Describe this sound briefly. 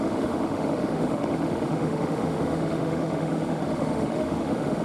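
1976 John Deere 450C bulldozer's diesel engine starting and running.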